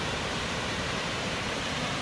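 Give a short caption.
Steady, even rushing of a waterfall and the fast-flowing river below it.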